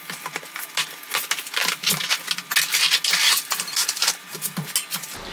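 Maxxis High Roller II tubeless tyre being worked off its WTB alloy rim by hand: a string of irregular snaps and clicks with short rubbing scuffs of rubber against the rim.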